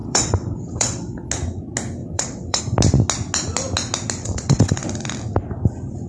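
Small plastic ball bouncing on a hard tile floor: sharp clicks that come closer and closer together over about five seconds as the bounces die away, ending with one last tap.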